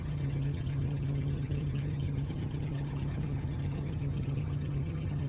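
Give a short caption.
A narrowboat's inboard diesel engine running steadily at a constant low note as the boat cruises slowly along the canal.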